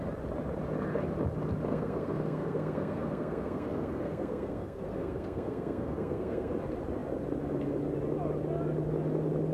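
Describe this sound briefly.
Harness-racing mobile starting-gate car's engine running steadily as a low hum over a grandstand crowd's murmur.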